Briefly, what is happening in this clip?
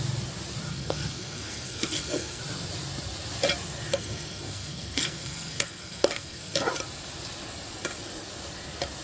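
Sliced onions frying in coconut oil with a steady sizzle, while a steel spoon stirs them and scrapes and clicks irregularly against the metal pan.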